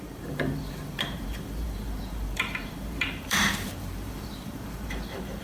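Scattered light metallic clicks and taps from a thin-shafted hand tool working in a metal adjustable comb mechanism for a gun stock, clamped in a vise, with one sharp, much louder knock a little past halfway.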